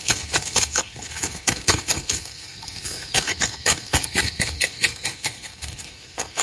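Small metal-bladed hand tool chopping and scraping into dry, gravelly soil: a run of uneven, sharp scratchy strikes, two or three a second, as the earth around the plant's stem is loosened.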